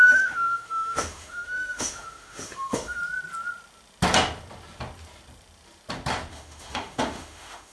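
A person whistling a short tune of several notes for about three and a half seconds. About four seconds in comes a loud thud, followed a little later by knocks and clatter as wooden poles are handled.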